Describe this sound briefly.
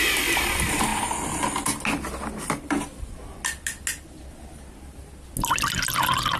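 Battery-powered toy hand mixer whirring in a bowl of liquid.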